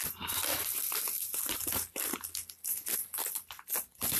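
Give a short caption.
White plastic courier mailer being torn open and handled, the plastic crinkling and rustling in irregular spurts.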